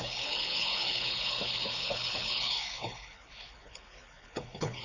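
Power screwdriver running as it backs out small screws from a laptop's screen assembly. It runs for about three seconds, stops, gives a few sharp clicks, and starts running again near the end.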